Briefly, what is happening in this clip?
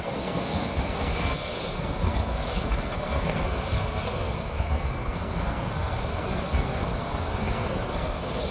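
Distant aircraft engines running steadily, a continuous drone with a high whine over it.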